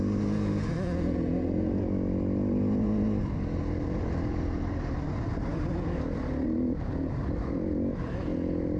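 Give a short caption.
KTM 350 XC-F four-stroke single-cylinder dirt bike engine under way, its pitch rising and falling with the throttle and gear changes.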